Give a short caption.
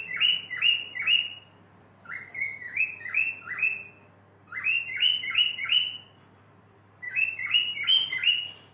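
Cockatiel singing.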